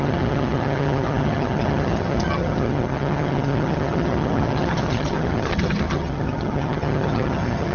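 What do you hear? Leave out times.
Kubota mini excavator's diesel engine running under hydraulic load, its note sagging and recovering as the boom and bucket push down, with branches cracking and snapping as brush is crushed into a trailer.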